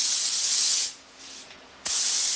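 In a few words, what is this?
spray gun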